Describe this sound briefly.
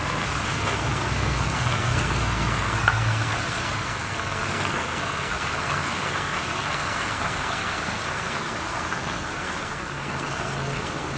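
Chicken pieces frying in hot oil in a stainless-steel pan: a steady sizzling hiss.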